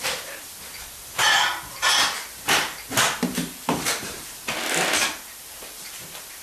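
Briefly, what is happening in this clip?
Pen scratching across paper in short strokes, mixed with a series of knocks and bumps on the table.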